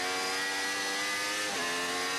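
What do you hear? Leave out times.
Aprilia RSV4 V4 engine under hard acceleration.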